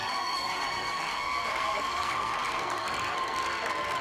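A woman's long, high-pitched ululation held on one note for about four seconds, ending near the end, over a crowd clapping and cheering.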